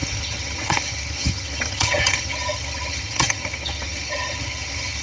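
A short-handled hand hoe chopping into soil: three sharp blows about a second apart, with a fourth right at the end.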